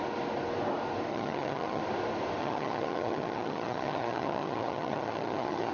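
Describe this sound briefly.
Steady running noise inside the passenger car of an EP2D electric multiple unit at speed: wheels and track rumbling evenly, with a faint steady hum running through it.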